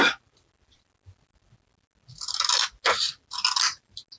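Scissors snipping through a sheet of pink paper, three short crisp cuts in the second half, after a brief handling noise at the start as the scissors are picked up off the table.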